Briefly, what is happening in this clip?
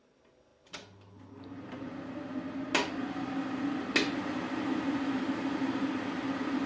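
Kitchen cooker hood's extractor fan switched on with a push-button click, spinning up into a steady hum. Two more button clicks come while it runs.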